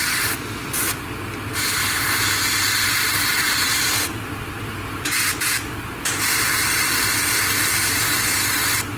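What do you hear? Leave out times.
Airbrush spraying black paint onto a small model canopy.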